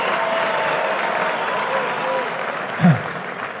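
Large seated audience applauding in a big hall, a steady wash of clapping that thins out in the last second.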